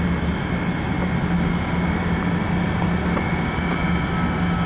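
Steady outdoor ambience: a low, even motor hum with a thin continuous high tone above it, and a faint tick or two.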